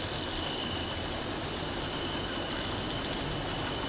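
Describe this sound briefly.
Night insects trilling in one continuous high note over a steady background hiss.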